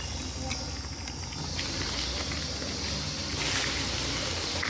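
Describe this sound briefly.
Outdoor ambience.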